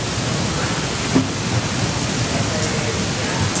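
Steady meeting-room background noise, a low rumbling hiss from the room and microphones with no talking, and one short faint click about a third of the way through.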